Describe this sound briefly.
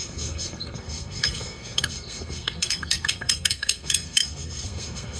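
A quick run of light glass clinks as a small glass dish is tapped to shake paprika into a metal cooking pot.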